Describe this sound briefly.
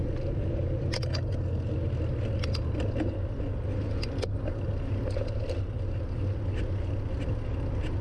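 Steady low rumble of wind and road noise picked up by a camera mounted on a bicycle riding along a freeway shoulder, with scattered short clicks and rattles from the bike.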